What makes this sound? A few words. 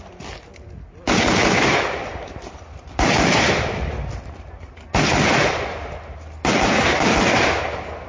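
shotgun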